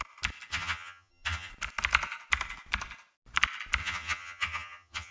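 Typing: quick key clicks in short, irregular runs with brief pauses between them.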